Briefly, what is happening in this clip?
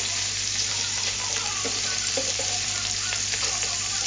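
Marinated mutton chops sizzling in shallow oil in a pan, a steady frying hiss.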